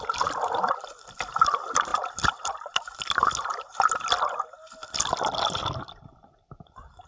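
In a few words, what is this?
water splashing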